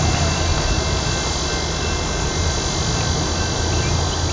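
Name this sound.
freight train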